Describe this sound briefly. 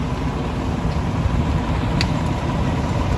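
Fire engine running close by.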